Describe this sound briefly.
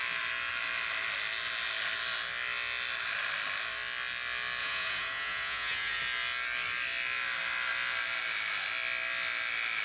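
Corded electric hair clippers running continuously as they cut the hair at the side of the head, a steady buzz whose pitch wavers slightly.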